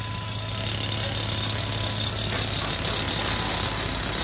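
Old tractor engine running at a steady idle.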